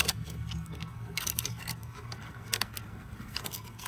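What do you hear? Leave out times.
Plastic engine-bay fuse box of a Toyota Sienna being wiggled and pried out of its clips.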